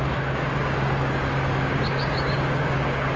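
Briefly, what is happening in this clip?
Steady low hum and rumble of an ED4MK DC electric multiple unit approaching from a distance, with small birds chirping briefly several times.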